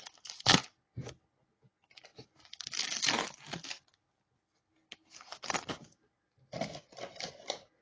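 Trading-card pack wrappers being torn open and crinkled, in several short bursts of tearing and rustling.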